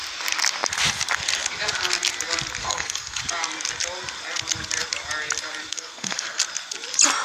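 Crinkly plastic blind-bag wrapper being pulled and torn open by hand, a scatter of small crackles, with soft voices in the background. A brief, louder squeak near the end.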